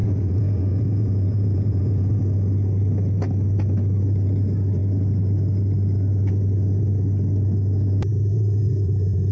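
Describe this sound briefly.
Sukhoi Superjet 100's two SaM146 turbofans and airflow, heard loud and steady from inside the cabin during takeoff and climb-out.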